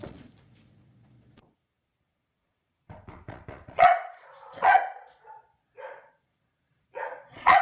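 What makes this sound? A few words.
dog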